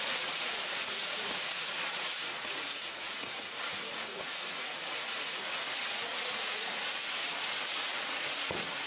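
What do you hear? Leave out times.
Maltese ground fireworks (nar tal-art): a spinning set piece of fountains burning with a steady loud hiss, with fine crackling all through it.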